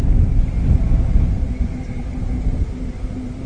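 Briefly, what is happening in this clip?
Wind buffeting the microphone of a camera riding along on a moving bicycle: a steady, fluttering low rumble.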